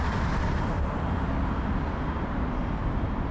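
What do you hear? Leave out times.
Street traffic noise.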